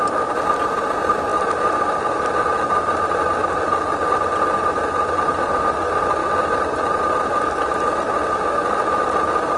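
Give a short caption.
Steady machine hum with a constant mid-pitched tone, unchanging throughout.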